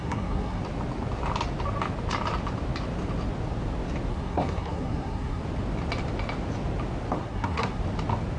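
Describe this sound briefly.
Irregular small clicks and taps of a Behringer Ultragain MIC2200's circuit board and aluminium chassis being handled by hand.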